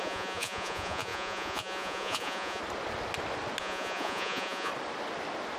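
Six sharp wooden knocks, four about half a second apart and then two more a second or so later, as a wooden baton strikes the back of a knife blade to split a stick into kindling. A river rushes steadily underneath.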